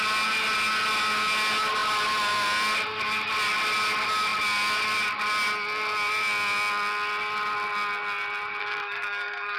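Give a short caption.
A 2002 Ski-Doo MXZ-X snowmobile's two-stroke engine running at high revs while the sled skims across open water.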